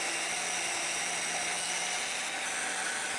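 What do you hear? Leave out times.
12-volt electric oil extraction pump running steadily, pulling oil out of a small outboard's crankcase through a hose, much of the time sucking air because the engine holds little oil. The footage is played faster than normal.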